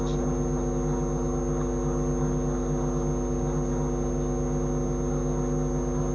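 Steady electrical hum: several even, unchanging tones with a thin high whine over them, a mains buzz coming through an open microphone on a video call.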